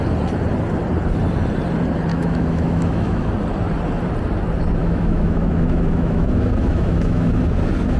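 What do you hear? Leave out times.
City street traffic: a steady mix of passing and idling vehicles, with a low engine hum that swells and fades.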